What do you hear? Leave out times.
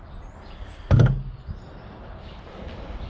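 Outdoor background with a steady low rumble and faint bird chirps, broken by a few sharp knocks and clunks.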